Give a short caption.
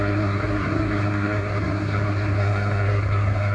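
Airboat's engine and propeller running steadily at cruising speed: a loud, constant drone that holds the same pitch throughout.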